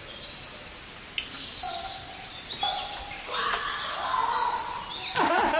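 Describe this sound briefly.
A steady high chirring of crickets runs throughout.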